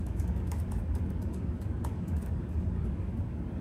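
Typing on a 16-inch MacBook Pro's built-in keyboard: a quick run of key clicks that thins out to a few scattered keystrokes after about a second and a half, over a steady low hum.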